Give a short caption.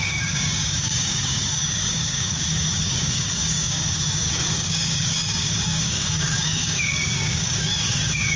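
Outdoor ambience: a steady high-pitched drone under a low rumble, with a handful of short high chirps scattered through.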